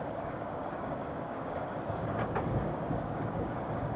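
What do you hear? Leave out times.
Heavy rain pouring down in a steady rush.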